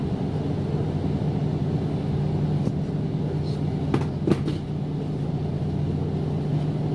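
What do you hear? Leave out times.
Inside a Kanto Railway route bus on the move.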